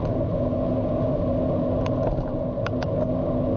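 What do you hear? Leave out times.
Steady rumble of a bicycle in motion, tyre noise mixed with wind.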